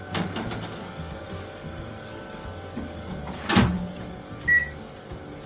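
Microwave oven running with a steady faint hum, with a few short soft handling noises and one short high beep about four seconds in.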